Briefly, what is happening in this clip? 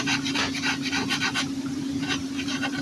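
Red Sharpie marker colouring on paper.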